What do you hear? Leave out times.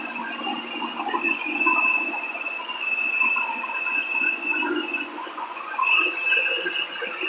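Rotary screw air compressor running: a steady hum with a high whine that comes and goes over it, and an airy hiss.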